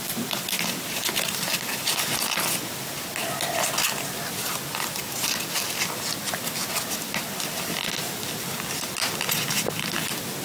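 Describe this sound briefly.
A sheet of origami paper being folded and creased by hand: faint, scattered rustling and crinkling with small clicks.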